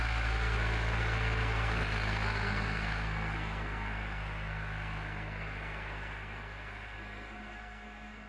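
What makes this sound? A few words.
surf and engine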